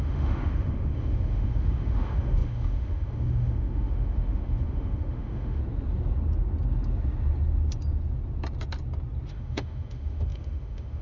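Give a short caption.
A car driving, heard from inside the cabin.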